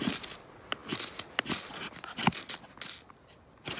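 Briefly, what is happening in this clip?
Knife spine scraped down a ferrocerium rod onto a pile of tinder.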